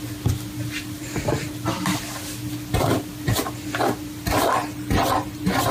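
Long hair being brushed and worked through by hand: a run of irregular short rustling, scraping strokes that get louder and closer together from about two and a half seconds in, over a faint steady hum.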